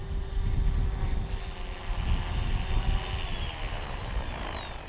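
Small electric RC helicopter (MSH Mini Protos) with its rotor and motor whining as it comes down to land; the whine slides down in pitch in the second half as the head slows. Gusty wind rumbles on the microphone.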